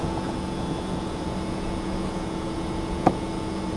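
Steady electrical hum of the workshop's background, with one short click a little over three seconds in.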